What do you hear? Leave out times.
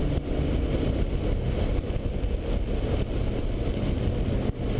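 Datsun Bluebird Turbo's turbocharged engine at racing speed, heard from inside the cabin with road and wind noise.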